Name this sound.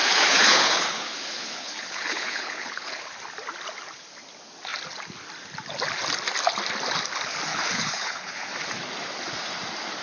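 sea waves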